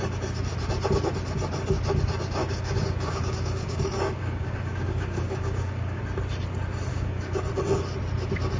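Colored pencil scratching on paper in a run of long shading strokes.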